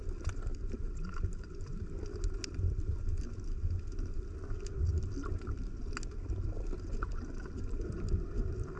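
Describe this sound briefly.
Underwater sound picked up by a camera held below the surface over a coral reef: a steady low rumble and gurgle of water with many faint scattered clicks.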